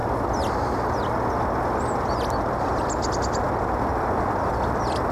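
Sparrows chirping: short, high chirps scattered through, with a quick run of about five about two-thirds through, over a steady low background hiss.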